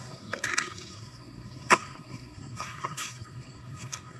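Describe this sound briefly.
Wet sloshing and squelching of shallow water and mud as hands work in a plastic bucket of water and a flooded rice paddy, with a few sharp clicks.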